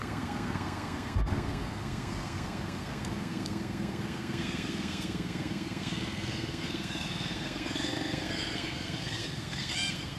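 Steady low drone of an engine running in the background, with one sharp knock about one and a half seconds in. High chirping calls start about four and a half seconds in and grow more frequent near the end.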